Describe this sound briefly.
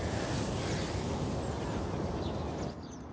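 Outdoor ambience: a steady wash of open-air noise with small birds chirping.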